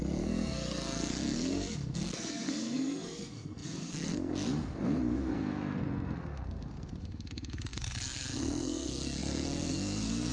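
Dirt bike engine, heard from the rider's helmet, revving up and down over and over as the throttle is opened and closed around the track.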